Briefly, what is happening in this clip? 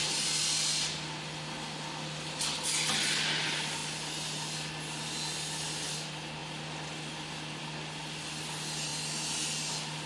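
Automatic CNC wire straightening and cutting machine running.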